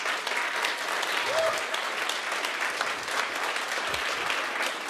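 Congregation applauding: many hands clapping in a dense, steady patter.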